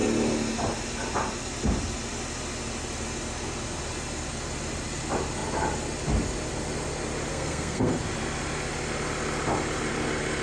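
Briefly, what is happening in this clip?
CNC wood lathe turning a baseball bat blank.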